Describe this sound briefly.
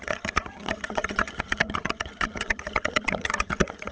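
Hard rain pelting the sea surface: a dense crackle of countless drops striking water.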